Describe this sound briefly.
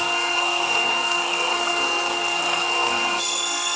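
CNC router spindle running with a steady whine of several fixed tones while its extra-long 4 mm-radius ball-nose cutter mills Styrodur (extruded polystyrene foam), giving a continuous rasping hiss.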